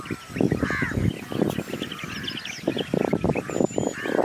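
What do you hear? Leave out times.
Birds calling outdoors.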